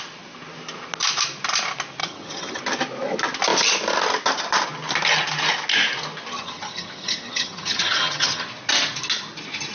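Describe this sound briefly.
Marbles clicking and rattling as they drop and roll down a homemade chain-reaction machine of plastic bottles, a funnel and a vacuum-hose spiral, with long stretches of rolling.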